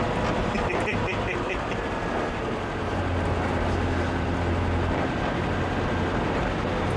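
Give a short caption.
A 1966 Morris Minor's 1098 cc A-series four-cylinder engine running steadily while the car is driven, heard from inside the car.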